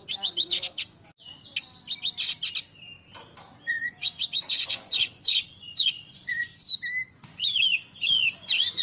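Oriental magpie-robin singing in loud, rapid phrases of sharp, gliding whistled notes. Each phrase lasts about a second, with short pauses between.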